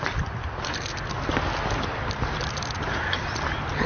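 Footsteps crunching on wet gravel as someone walks, irregular short crunches over a steady low rumble.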